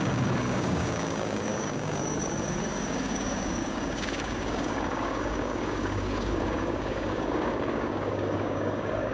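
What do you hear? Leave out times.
Two Mil Mi-24V Hind attack helicopters flying low past, a steady, loud rotor and turbine noise.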